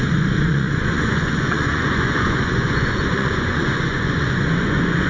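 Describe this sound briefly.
City traffic heard from inside a car: the car's engine humming steadily under constant road noise.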